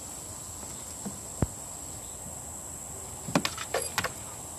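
A chained puppy jumping about. Its chain and paws give one sharp click about one and a half seconds in, then a quick cluster of clinks and scuffs about three and a half seconds in, over a steady high insect drone.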